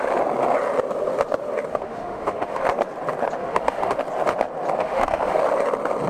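Skateboard rolling over pavement: a steady rolling noise from the wheels, with frequent sharp clicks from cracks and bumps in the ground.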